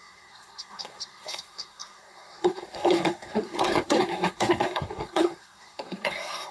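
Sewing machine stitching in a short run: a string of sharp mechanical clicks about three or four a second, starting a little over two and a half seconds in and lasting nearly three seconds.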